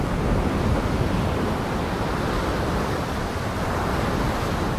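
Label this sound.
surf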